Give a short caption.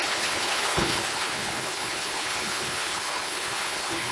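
Vegetables sizzling steadily in hot oil in a frying pan as they are stir-fried with a wooden spatula, with a few short knocks of the spatula against the pan.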